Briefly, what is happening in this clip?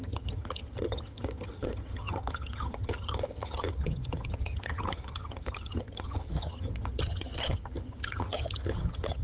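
Close-miked biting and chewing of chocolate-coated bars, with crisp crackling bites and wet chewing at irregular intervals throughout.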